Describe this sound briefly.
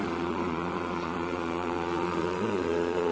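Range Rover's engine revving under heavy throttle.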